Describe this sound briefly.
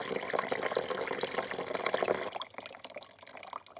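Milk poured in a stream through a plastic tea strainer into a glass tumbler, splashing as the glass fills.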